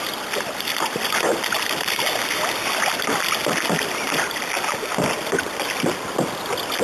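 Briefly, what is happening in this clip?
Kayak paddle blades dipping and splashing in calm water, stroke after stroke at uneven intervals, over a steady hiss.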